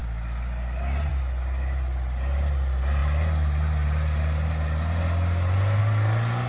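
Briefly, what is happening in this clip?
Mahindra CJ3B jeep engine running under load as the jeep is driven, its pitch climbing and falling back several times as it is revved and shifted.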